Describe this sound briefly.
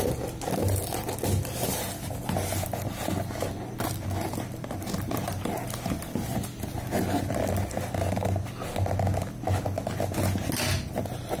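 Scissors cutting open a taped cardboard parcel: irregular snips and clicks of the blades with crinkling and tearing of the packing tape and wrapping.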